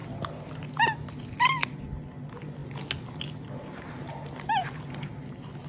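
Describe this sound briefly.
Capuchin monkey making short, high squeaky chirps with quick up-and-down pitch bends, some single and some in quick runs of two or three.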